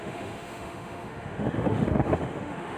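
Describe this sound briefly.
Motorcycle riding along a road, heard through a handheld phone's microphone: engine running under a steady rush of wind and road noise.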